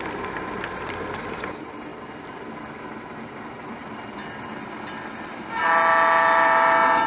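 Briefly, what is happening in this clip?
Sound-equipped HO scale model diesel switcher locomotive sounding its horn.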